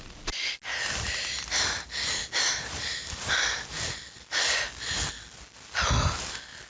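A person's faint, heavy breathing: a run of short breaths and sighs, about one or two a second, with a stronger breath near the end.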